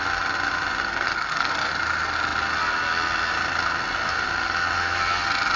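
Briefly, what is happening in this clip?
Small moped engine running steadily at riding speed, its pitch wavering.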